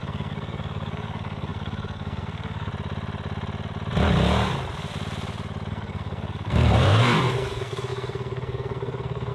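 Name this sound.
motorcycle engine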